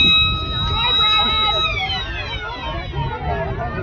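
Sports-ground siren sounding the end of play: one long steady high tone that winds down in pitch over the next two seconds from a little under two seconds in.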